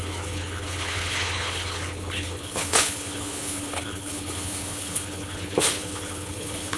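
A steady low mechanical hum that drops a little about two and a half seconds in, with a few sharp clicks and knocks, about three, four and six seconds in.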